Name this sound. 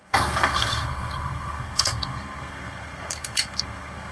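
mallet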